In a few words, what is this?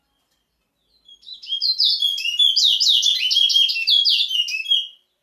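seed finch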